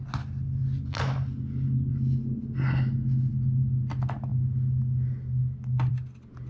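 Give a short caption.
Hands working a thin sheet of sculpting wax with a small metal tool on a wooden board: scattered rustles and small clicks.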